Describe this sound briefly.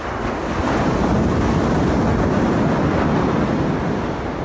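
A single ocean wave breaking and washing up a sandy beach.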